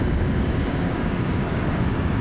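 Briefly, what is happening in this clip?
Motor and propeller of an EPP foam FPV plane, heard from the plane's own onboard camera: a steady whine with wind rushing over the microphone.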